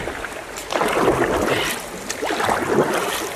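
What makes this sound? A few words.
canoe paddle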